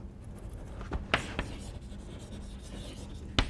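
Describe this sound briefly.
Chalk writing on a blackboard: faint scratching.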